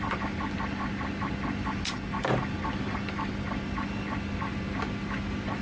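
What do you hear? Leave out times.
Tools and small parts being set down and handled on a cutting mat at a soldering bench: a few sharp clicks and knocks.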